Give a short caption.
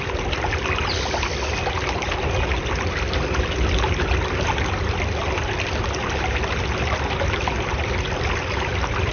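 A small creek babbling faintly and steadily.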